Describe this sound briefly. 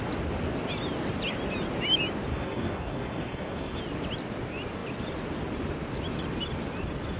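Heavy surf breaking in a steady low wash.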